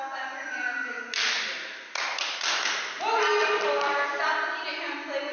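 People talking in a large hall, with a short burst of hiss and then a quick run of sharp taps about halfway through.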